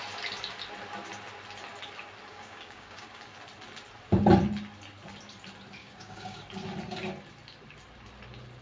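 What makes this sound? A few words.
frying food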